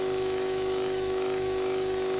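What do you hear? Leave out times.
Steady electrical hum from the nest-box camera, with a few clusters of faint high bird chirps.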